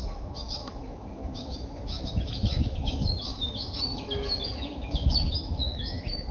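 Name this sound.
bird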